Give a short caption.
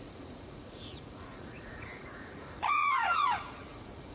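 Sarus cranes trumpeting.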